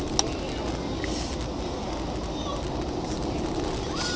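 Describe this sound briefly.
Steady roar of jet engines and rushing air inside the cabin of an Airbus A320-family airliner climbing after takeoff.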